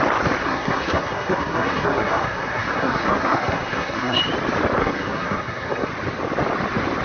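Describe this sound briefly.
Wind rushing and buffeting over the microphone of a camera riding on a moving vehicle, mixed with road noise, a dense unsteady rush that rises and falls.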